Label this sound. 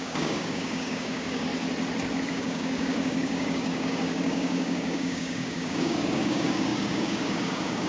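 engine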